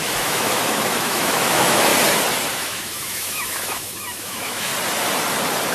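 Surf: a steady rushing noise of waves that swells, ebbs about three and a half seconds in, and swells again.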